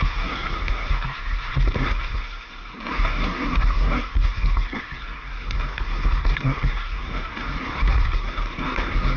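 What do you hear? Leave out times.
KTM enduro motorcycle engine running under changing throttle as the bike is ridden over a muddy trail.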